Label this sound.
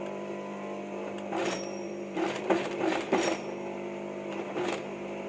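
sewing machine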